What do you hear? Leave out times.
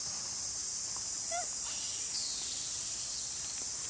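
Steady, high-pitched insect chorus droning throughout.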